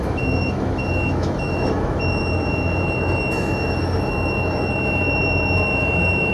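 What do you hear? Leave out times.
Alarm-panel buzzer in a tugboat's engine control room sounding over steady, loud engine-room machinery noise: four short high beeps.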